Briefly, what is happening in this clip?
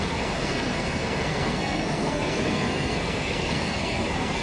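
BTPN tank wagons of a freight train rolling past at speed close by, a steady loud rumble and rattle of wheels on rail.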